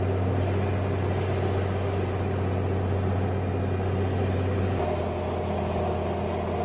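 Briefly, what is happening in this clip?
Komatsu GD505A motor grader's diesel engine running steadily under load as the machine grades the gravel road.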